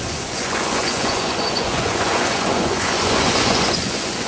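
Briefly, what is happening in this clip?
Wind rushing over the camcorder microphone while skiing down a piste, mixed with the hiss of skis sliding on snow, growing steadily louder.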